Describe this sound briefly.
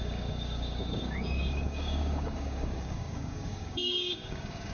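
Road traffic with a steady low engine and road rumble.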